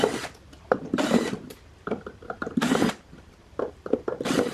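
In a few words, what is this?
cordless drill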